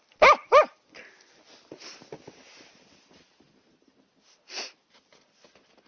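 A dog barks twice in quick succession, loud, about half a second in. Faint rustling in the snow follows, with one short rushing noise about five seconds in.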